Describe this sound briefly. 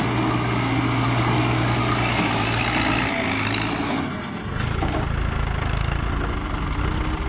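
Diesel engine of a Cat backhoe loader running steadily.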